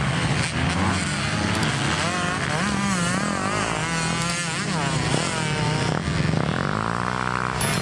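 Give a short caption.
Several motocross bikes ride through deep sand, their engines revving up and down at once and overlapping.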